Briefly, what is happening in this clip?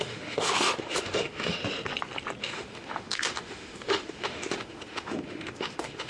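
Close-miked chewing and mouth sounds of a person eating rice and curry by hand: irregular wet smacks and sharp clicks.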